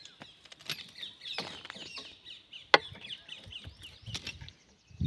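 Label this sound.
hand tool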